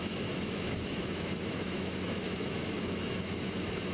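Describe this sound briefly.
Combine harvester picking standing corn at close range: a loud, steady machinery noise with a constant low hum under it.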